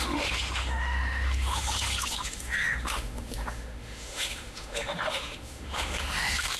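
Wet, freshly washed fish pieces being handled on a steel tray: scattered soft wet slaps, drips and small clicks over a steady low rumble.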